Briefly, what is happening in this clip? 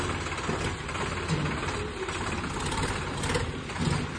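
Sonalika DI 35 tractor's three-cylinder diesel engine running steadily as it pulls a trolley through mud and over rough ground.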